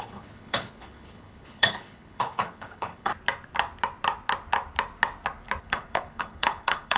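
Metal utensil beating a thick yogurt-and-egg sauce in a glass bowl, clinking against the glass: two single taps, then a quick, even run of about four strokes a second.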